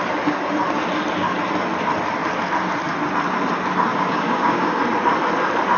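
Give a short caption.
Recorded steam-locomotive chuffing from a Train-Tech battery-powered sound capsule's small speaker in an OO gauge model steam engine, playing a two-cylinder engine sound file.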